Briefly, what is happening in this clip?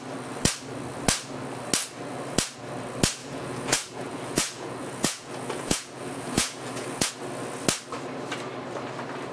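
Marx generator firing repeatedly.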